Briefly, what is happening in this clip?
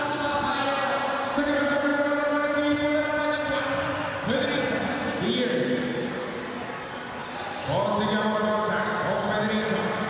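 A basketball bouncing on a wooden gym court during play, under a commentator's almost continuous talk.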